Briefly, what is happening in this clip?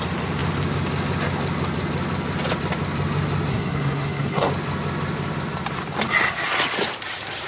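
Jeep Grand Cherokee SUV's engine running steadily with a low hum.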